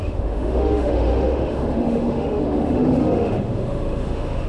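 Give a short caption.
Motorcycle running on the road, heard from the bike itself: engine and riding noise under a heavy, steady low rumble.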